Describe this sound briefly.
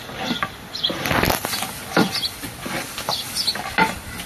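Birds chirping in short repeated calls, with scattered knocks and clatters.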